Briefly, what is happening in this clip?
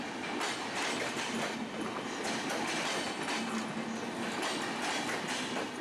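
Diesel-hauled Bangladesh Railway intercity train, the Chitra Express, rolling past close by along the platform. Its coach wheels clack over the rail joints in a steady, loud run.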